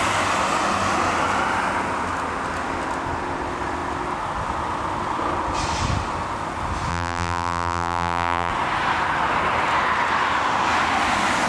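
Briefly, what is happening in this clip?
Road traffic: cars driving past, their tyre and engine noise swelling and fading in a steady wash.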